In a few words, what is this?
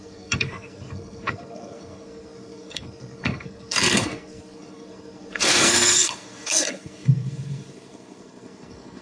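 impact wrench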